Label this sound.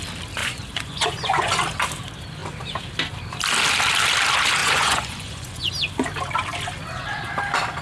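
rooster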